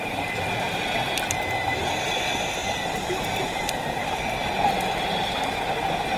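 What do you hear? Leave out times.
Underwater ambience on a scuba dive: a steady rush of water noise.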